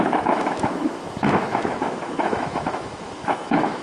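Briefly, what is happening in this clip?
Aerial fireworks display.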